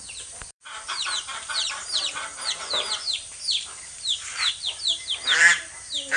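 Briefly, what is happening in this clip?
Village chickens clucking.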